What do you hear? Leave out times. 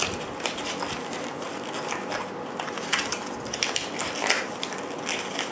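Small medication packets crinkling and the kit's fabric pouch rustling as hands slide the packets back into its elastic loops: irregular crinkles and soft clicks.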